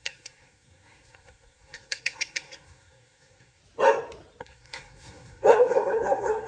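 A dog barking off and on: one bark about four seconds in and a longer run of barking near the end, with a quick run of light clicks about two seconds in.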